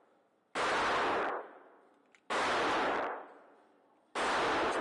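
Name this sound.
gunshot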